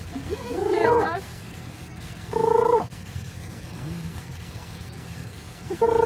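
A parrot calling: three clear, pitched calls a few seconds apart, the first wavering and sliding in pitch, the other two short and steady.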